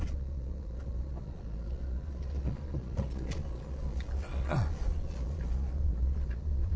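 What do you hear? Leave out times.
Cabin sound of a 2015 Suzuki Ertiga GX on the move: a steady low rumble of engine and road.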